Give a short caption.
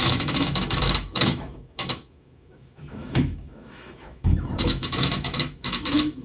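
Handling noise on a wooden Schacht Cricket rigid heddle loom: yarn warp threads rustling and a wooden apron rod scraping and tapping against the frame as the warp is repositioned. It comes in stretches.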